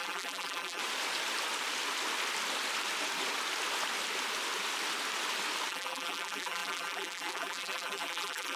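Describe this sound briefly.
Shallow mountain stream running steadily over stones and gravel, an even rushing babble of water.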